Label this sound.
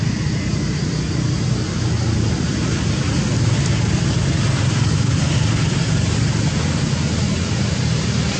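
background noise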